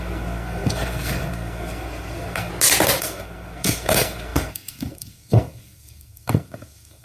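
Hand-handling noises: a run of sharp knocks and clicks, with a few single knocks spaced about a second apart, over a steady low hum that cuts off about four and a half seconds in.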